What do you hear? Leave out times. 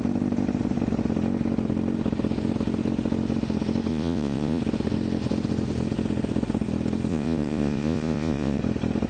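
Sportbike engine idling steadily just after being started.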